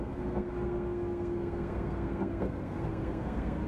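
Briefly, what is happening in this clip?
Running sound of the JR 205 series 600 subseries electric motor car MoHa 204-602, whose traction motors have external cooling fans: a steady rumble of wheels and running gear on the track.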